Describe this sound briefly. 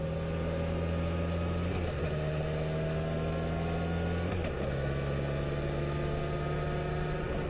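Kawasaki Z900RS's inline-four engine through its stock exhaust, heard on board while riding.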